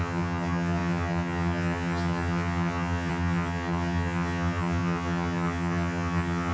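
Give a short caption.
A fire engine's diesel engine idling with a steady low rumble.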